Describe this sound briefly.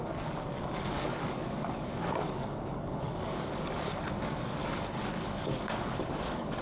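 Black plastic bin bags rustling and crinkling as a gloved hand rummages through them in a large plastic bin, with a few sharp cracks or knocks scattered through. A steady rushing noise runs underneath.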